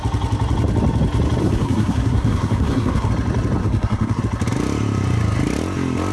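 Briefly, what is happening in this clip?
Motorcycle engine running, its note rising and falling as it is revved.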